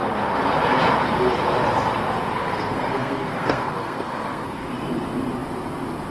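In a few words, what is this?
noise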